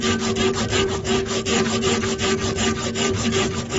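Abrasive paper rubbed rapidly back and forth against the steel inside the jaw of a rusty wrench, about seven scraping strokes a second, over a steady low hum.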